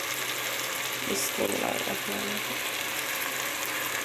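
Chicken, onions and tomatoes frying in oil in a cooking pot, a steady sizzle. A brief louder sound breaks in about one and a half seconds in.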